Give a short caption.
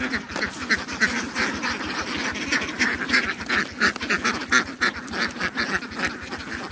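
A flock of domestic ducks quacking continuously, many calls overlapping.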